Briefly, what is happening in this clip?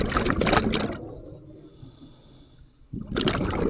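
A scuba diver breathing through an open-circuit regulator, heard up close.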